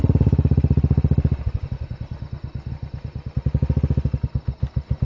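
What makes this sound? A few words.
motorcycle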